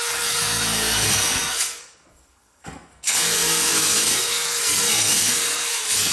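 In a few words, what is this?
impact driver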